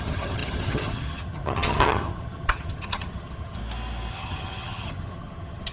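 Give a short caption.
Metal tool work on a steam locomotive boiler.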